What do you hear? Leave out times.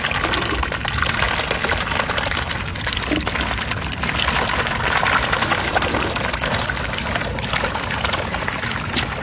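Water splashing and trickling steadily, with many small clicks through it.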